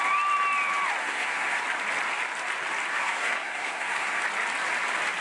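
Large theatre audience applauding and cheering, a dense steady clapping throughout. A long high held note rides over it until about a second in.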